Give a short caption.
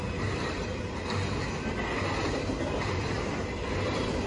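Empty covered grain hopper cars of a freight train rolling past: a steady rumble of steel wheels on rail, with a regular clickety-clack as the wheels pass over the rail joints.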